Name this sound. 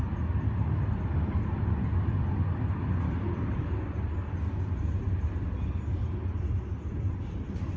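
funicular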